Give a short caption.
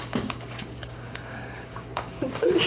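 Dogs gnawing and crunching on chew treats: irregular clicks and crunches over a steady low hum.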